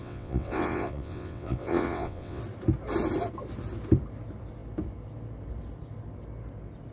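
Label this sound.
suction pump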